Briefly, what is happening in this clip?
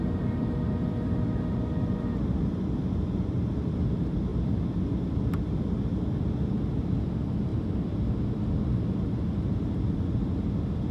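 Steady cabin roar of a Boeing 737-800 on approach with flaps extended, the airflow and CFM56-7B engine noise heard from a seat over the wing.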